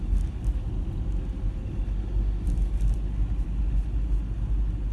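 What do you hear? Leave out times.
Steady low rumble of engine and road noise inside a moving car's cabin.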